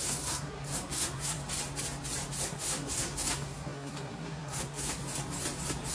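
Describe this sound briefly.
Salt canister shaken over a raw fish.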